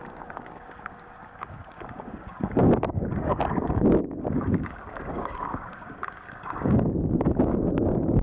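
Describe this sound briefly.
Water sloshing and bubbling around an underwater camera while snorkeling, heard muffled through the camera housing, with many small clicks and knocks.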